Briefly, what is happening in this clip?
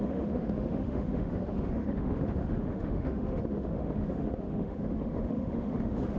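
Steady wind rushing over the microphone of a camera on a moving road bicycle, a loud, even rumble with no break.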